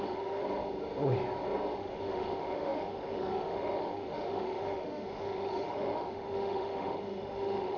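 Steady mechanical hum of operating-room equipment, with a single short knock about a second in.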